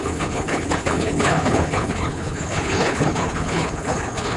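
Calico Mine Train ride train rolling along its track through the mine tunnel: a steady rumble with irregular clicking and rattling from the wheels and cars.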